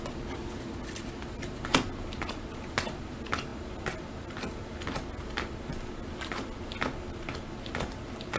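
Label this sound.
clicks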